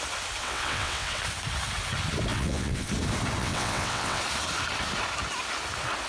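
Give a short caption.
Skis sliding and scraping over packed snow: a steady hiss.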